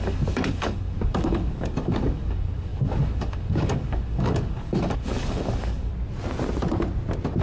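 A cloth jacket being handled and lifted off a wall hook: an irregular run of short fabric rustles and light knocks, a few sharper ones about half a second in and near the middle.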